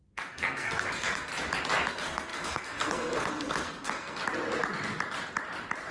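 Audience applause breaking out suddenly out of silence about half a second in, with one loud clapper close to the microphone beating out about three claps a second.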